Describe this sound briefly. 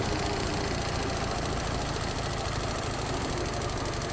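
Dnepr motorcycle's freshly rebuilt flat-twin engine running steadily under way, heard from the saddle while riding through traffic. The engine is being run in after the rebuild.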